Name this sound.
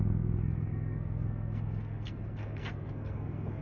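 car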